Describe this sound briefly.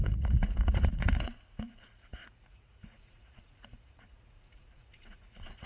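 Bicycle riding over a rough dirt path, heard through a camera on the bike: a loud rumble full of crackling and rattling clicks.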